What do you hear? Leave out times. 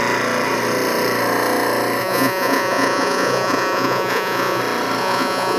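Steel spindle roughing gouge being ground on a running Rikon low-speed bench grinder.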